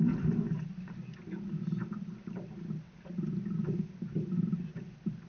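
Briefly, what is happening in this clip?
River water lapping and gurgling against a boat's hull in the current.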